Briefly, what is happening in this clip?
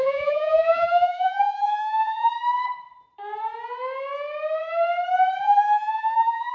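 Gentex fire alarm speaker strobes driven by a Notifier voice evacuation panel, sounding the slow whoop evacuation tone.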